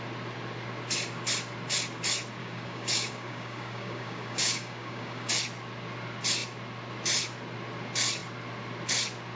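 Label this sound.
spray bottle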